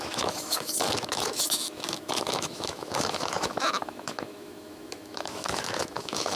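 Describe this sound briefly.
Shiny plastic blind bag crinkling and crackling as it is torn open along the top.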